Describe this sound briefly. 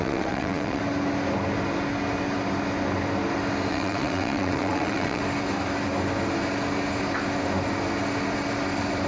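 Heavy diesel construction machines running one after another.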